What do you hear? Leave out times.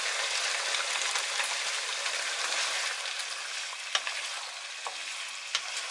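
Tomato and sardine sauce sizzling and bubbling in a non-stick wok, stirred now and then with a wooden spatula.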